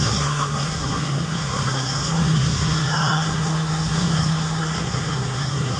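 Small motor vehicle's engine running steadily while driving along a street, a constant low drone heard from inside the open-sided cab.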